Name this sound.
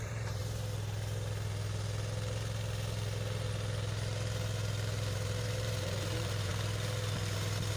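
engine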